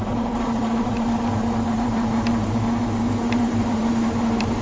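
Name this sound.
car wash machinery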